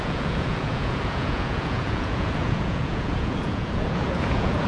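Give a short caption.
Steady outdoor ambience: a constant rumbling hiss of wind on the microphone and distant surf, with no distinct events.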